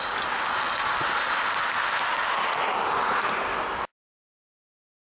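Steady rushing riding noise from a tall bike moving along a road, with a few faint clicks, cutting off suddenly about three and a half seconds in.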